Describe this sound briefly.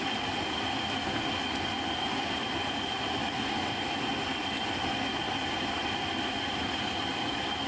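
Gas burner running steadily under a large steel kadai of simmering chicken curry: a constant rushing noise with a few faint steady tones in it.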